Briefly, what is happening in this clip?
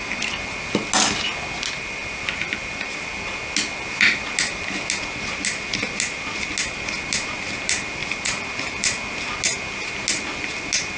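Small screwdriver working screws into a model locomotive's metal chassis.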